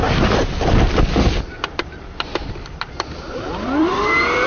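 Clattering handling noise and a few sharp clicks. Then a small electric motor starts up near the end, its whine rising quickly in pitch and settling into a steady hum.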